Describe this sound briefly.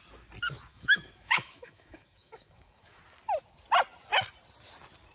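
Dogs barking and yipping in short, high-pitched bursts while wrestling.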